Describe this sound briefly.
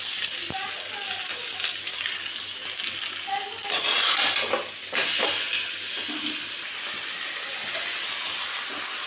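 Sliced onions and green chillies frying in hot oil in a metal wok, sizzling steadily.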